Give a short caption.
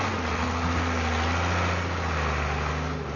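Diesel engine of an old Mercedes-Benz round-nose truck running, its pitch stepping up and down with the revs.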